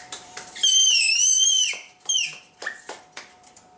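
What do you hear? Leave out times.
A baby squeals with delight.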